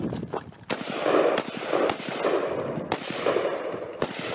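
AKM rifles firing single shots: five sharp cracks spaced irregularly over a few seconds, with a rough, pulsing noise between them.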